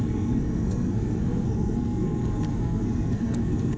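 Airliner cabin noise heard from a window seat: a steady low rumble of the jet engines and airflow, with a faint steady whine above it.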